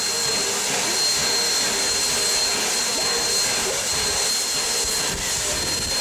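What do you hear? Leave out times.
Valley Railroad No. 40, a 1920 ALCO 2-8-2 Mikado steam locomotive, standing at idle.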